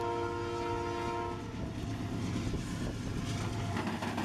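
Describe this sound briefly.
Norfolk Southern diesel freight locomotives pass close by, sounding a multi-note air horn.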